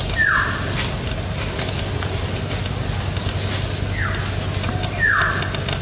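Forest ambience: a bird gives three short, harsh calls that fall in pitch, over a steady high insect whine, with a few sharp clicks.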